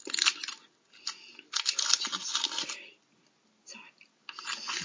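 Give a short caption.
A person chewing and crunching food close to the microphone, in irregular bursts with short pauses between.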